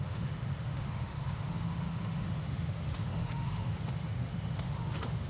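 Steady low outdoor rumble with a few faint, sharp high ticks scattered through it.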